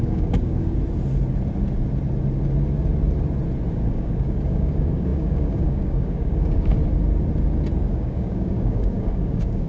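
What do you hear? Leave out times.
Steady low rumble of engine and tyre noise inside a car's cabin while it drives along the road.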